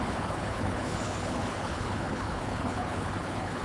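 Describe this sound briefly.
Diesel passenger train running at the platform, a steady low hum and rumble.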